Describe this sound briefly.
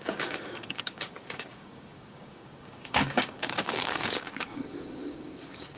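Yellow masking tape being pulled off its roll, torn and laid down on a cutting mat: crinkling and tearing rustles in two spells.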